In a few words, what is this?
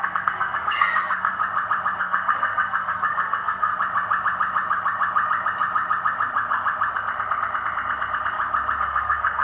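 canary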